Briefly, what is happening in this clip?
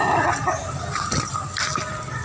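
Backyard chickens clucking.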